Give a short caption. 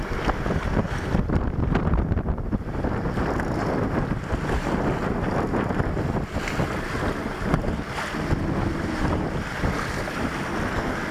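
Strong wind buffeting the microphone on the deck of a gaff-rigged sailing yacht under way, over the rush of the sea along the hull.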